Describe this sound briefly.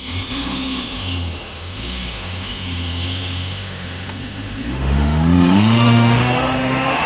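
Off-road 4x4 vehicle's engine revving.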